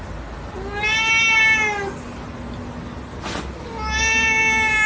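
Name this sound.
cat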